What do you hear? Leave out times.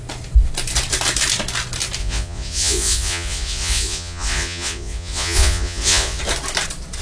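A plastic trading-card pack wrapper is torn open and crinkled in gloved hands, crackling on and off.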